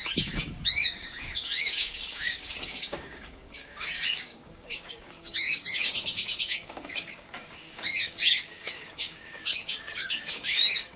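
Cockatiels in an aviary chirping and squawking continually, many quick high calls overlapping in bursts. There is a low thump about half a second in.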